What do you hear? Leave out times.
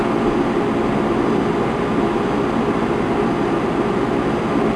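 Microwave oven running with a steady drone while a laser printer's fuser heating lamp arcs inside it, sparks creeping along the element.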